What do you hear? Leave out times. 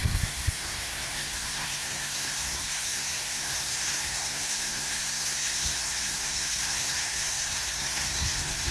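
Steady hiss of a small waterfall splashing into a lake cove.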